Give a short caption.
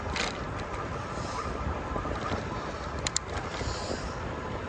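Wind buffeting the microphone and road noise from a Yamaha YPJ-TC electric-assist bike riding along a paved street, heavy at the low end.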